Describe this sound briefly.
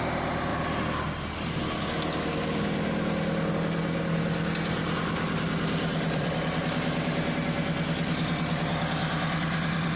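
Wood shaving machine running, its motor-driven cutter hum steady while a log is fed in and shavings are cut and thrown out. The pitch and load shift as the wood is cut.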